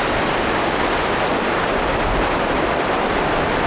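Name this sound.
ocean surf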